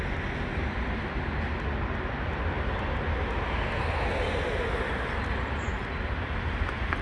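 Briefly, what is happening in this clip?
Steady outdoor background noise: a low rumble under an even hiss, with no distinct event standing out.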